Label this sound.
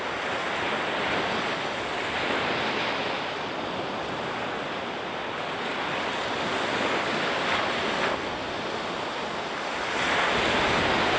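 wind and waves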